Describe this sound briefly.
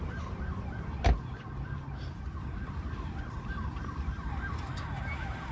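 Emergency-vehicle siren sounding with fast, repeated rising sweeps over street traffic.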